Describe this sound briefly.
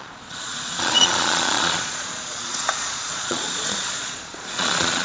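Office chair parts being handled and fitted together: a few sharp knocks and clicks.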